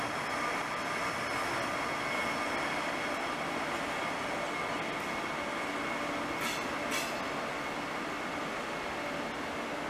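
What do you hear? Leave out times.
Israel Railways double-deck passenger train passing close by: a steady rolling rumble of the coaches' wheels on the rails.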